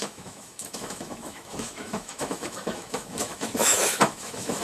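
A whippet and a boxer play-fighting on a bed: paws scuffling and blankets rustling in quick, irregular bursts, with a louder rush of rustling about four seconds in.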